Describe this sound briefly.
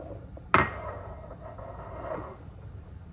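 Cup and steel milk pitcher handled on a stone countertop.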